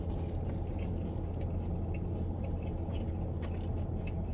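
Steady low hum of a car's air conditioning running inside the cabin, with faint chewing and scattered small clicks of someone eating.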